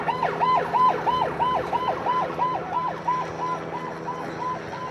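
Ambulance siren on a fast yelp, about five rising-and-falling wails a second, loudest at first and fading as the ambulance drives past.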